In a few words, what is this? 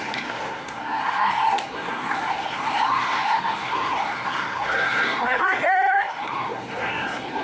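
starting pistol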